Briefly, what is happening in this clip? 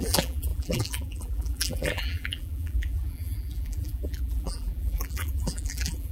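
A Boston terrier's faint mouth clicks and lip-smacking, up close.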